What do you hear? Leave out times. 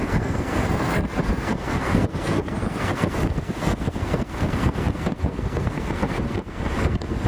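Steady, loud rumble of a moving vehicle with wind buffeting the microphone.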